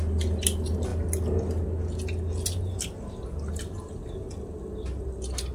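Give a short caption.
Several people eating soupy curry from a metal tray: chewing and lip-smacking, with spoons clicking against the metal now and then, over a low steady hum.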